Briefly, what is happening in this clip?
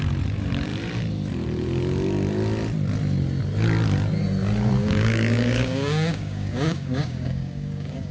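Small 65cc dirt bike engine revving up and down as it rides the dirt track, its pitch climbing and dropping with each run.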